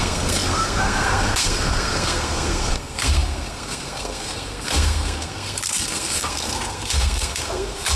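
A curved knife hacking at a leafy tree branch: about seven sharp chops spaced a second or so apart, each with a dull knock. Birds chirp faintly in the background.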